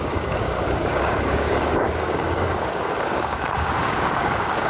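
Motorcycle engine running as the bike rides along a dirt track, with wind rushing over the microphone and a couple of brief louder swells about two seconds in and near four seconds.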